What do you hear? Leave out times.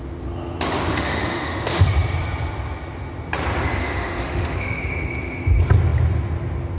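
Badminton rally.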